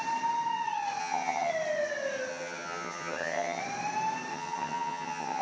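Aerial ladder fire truck's siren wailing as the truck pulls away. Its pitch rises and falls slowly, about two full swells.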